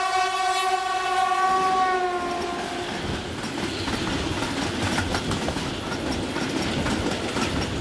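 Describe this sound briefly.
Class 232 'Ludmilla' diesel locomotive sounding a long horn blast.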